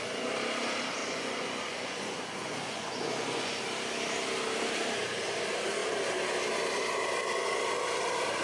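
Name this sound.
engine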